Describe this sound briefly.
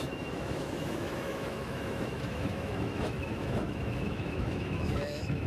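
British Rail Class 20 diesel locomotive running as it passes close along the platform.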